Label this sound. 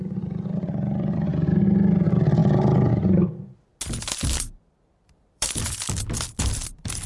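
glass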